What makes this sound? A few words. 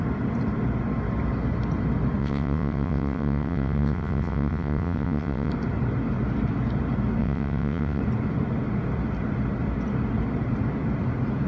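train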